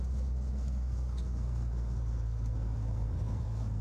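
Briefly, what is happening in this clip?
Steady low engine and road drone of a Citroën CX heard from inside its cabin while driving.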